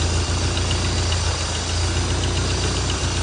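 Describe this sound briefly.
Toyota 3S-GTE 2.0-litre turbocharged four-cylinder idling steadily, running again after years of sitting unused.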